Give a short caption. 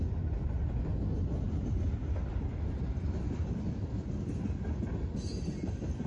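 Freight cars of a passing train rolling by close at steady speed: a continuous heavy rumble of steel wheels, clacking over the rail joints and junction switch, with a few brief high-pitched wheel squeals.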